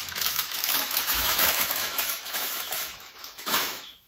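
Clear plastic zip-top bag crinkling and rustling as a plastic funnel is handled inside it, followed by a couple of light knocks near the end.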